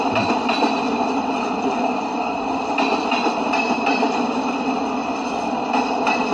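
Freight train of tank cars rolling past: a steady rumble of steel wheels on rail, with a clickety-clack of about four sharp clicks every three seconds or so as each pair of trucks crosses a rail joint.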